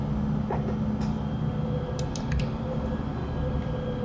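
Scattered clicks of a computer keyboard and mouse: a single click, then a quick run of four, then one more near the end. A steady low hum runs underneath.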